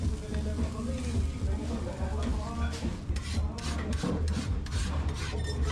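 Char grill bars being scraped or brushed clean in a run of quick rasping strokes from about halfway through, over a steady low hum.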